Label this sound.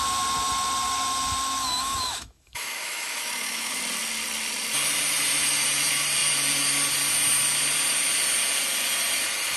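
angle grinder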